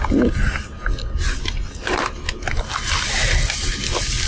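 Dry hay rustling and crackling in a large plastic bag, handled close to the microphone: scattered crackles, then a denser rustle in the second half.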